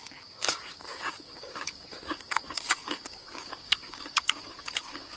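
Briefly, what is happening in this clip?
Close-up eating sounds: irregular chewing, crunching and mouth smacks, many sharp clicks throughout. Beneath them runs a steady high buzz of insects.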